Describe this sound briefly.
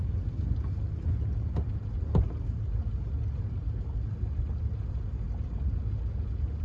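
Steady low rumble on a small boat on open water.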